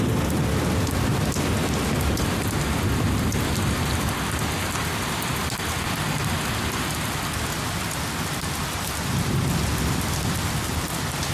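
Steady rain falling, with scattered sharp drop hits standing out; it slowly grows quieter.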